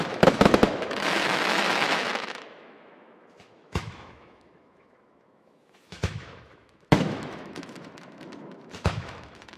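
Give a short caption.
Aerial fireworks.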